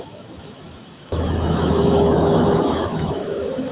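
A motor's steady low hum starts suddenly about a second in, swells, then fades away.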